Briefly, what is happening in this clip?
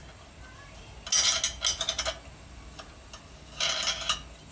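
Metal clinks and scrapes from a dual-fuel lantern's metal top and cage being handled, in three short bursts with a few light clicks afterwards.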